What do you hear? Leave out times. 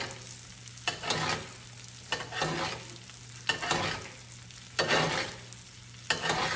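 Hot butter and oil being spooned over filet mignon steaks in a cast-iron skillet.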